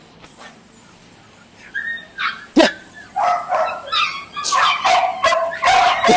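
Pit bull barking and whining in short bursts, with one loud, sharp bark about two and a half seconds in and the bursts growing louder toward the end.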